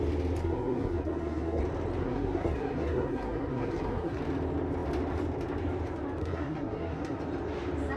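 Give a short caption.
Mercedes-Benz Citaro G C2 articulated city bus idling at a standstill: a steady, low engine drone.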